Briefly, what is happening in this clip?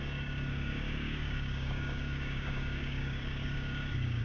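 ATV engine running while riding, with a steady high whine over it.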